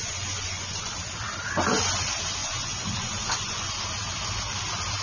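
Brinjal (eggplant) slices sizzling faintly in a hot, dry kadhai, a steady high hiss that swells about one and a half seconds in as a second slice goes into the pan.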